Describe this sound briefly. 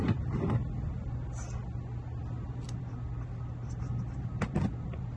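Hand tools, among them a self-adjusting wire stripper, being picked up and handled on a wooden table: a few sharp clicks and clacks.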